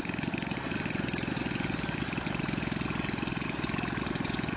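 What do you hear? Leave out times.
Rice harvester's engine running steadily in a fast, even chugging rhythm while the machine drives through deep floodwater.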